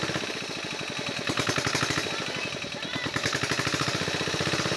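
A small engine running with a rapid, even chugging beat.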